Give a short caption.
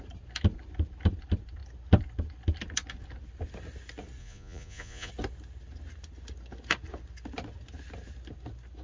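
Irregular small clicks and taps of plastic parts and a screw being handled and fitted into an RV toilet's flush-valve and pedal assembly, over a steady low hum.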